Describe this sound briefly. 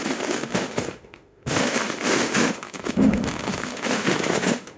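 Plastic packaging, bubble wrap and a clear plastic bag, crinkling as it is handled and pulled open, in four long spells with short pauses between.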